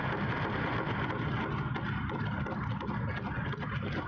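A loud, continuous din of many lawmakers in an assembly chamber: rapid desk-thumping mixed with many voices at once, dying away near the end.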